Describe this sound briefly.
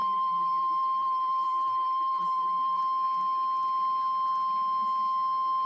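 NOAA Weather Radio 1050 Hz warning alarm tone.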